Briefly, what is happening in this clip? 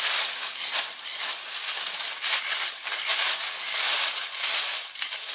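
Digging by hand in dry, crumbly soil: a long stretch of scraping and scooping loose earth.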